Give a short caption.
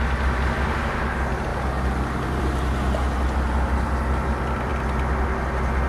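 Fishing boat's engine running at a steady low drone.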